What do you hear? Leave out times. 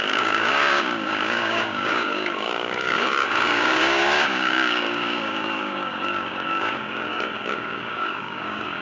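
Pit bike engine revving up and falling off again and again as it is ridden on a dirt track, with frequent clattering knocks from the bike over the bumps.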